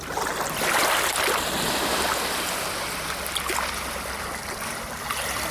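Small waves lapping onto a sandy shore: one wash swells about a second in and slowly ebbs, and the next wave arrives near the end.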